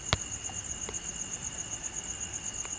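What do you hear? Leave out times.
Steady, high-pitched insect trill, pulsing evenly like a cricket, over a constant background hiss.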